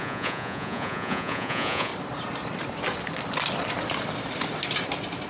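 A bicycle ridden across a railway level crossing: irregular light clicks and rattles, thickening and growing louder about halfway through as it comes close, over faint steady background noise.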